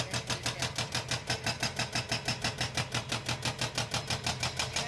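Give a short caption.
Hydraulic breaker on a Caterpillar 320D2 excavator hammering into a concrete road slab in rapid, evenly spaced blows, over the steady hum of the excavator's diesel engine. The hammering stops briefly several times and starts again.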